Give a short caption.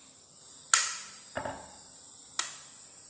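A hen's egg being knocked against a hard edge to crack its shell.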